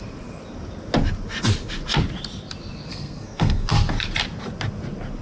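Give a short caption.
One-handed quick-grip bar clamp being set and squeezed on wooden framing boards, giving sharp ratcheting clicks and knocks against the wood.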